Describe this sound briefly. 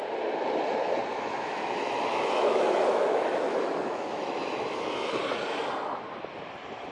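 Steady rushing road and wind noise from a moving bicycle, swelling and easing a few times.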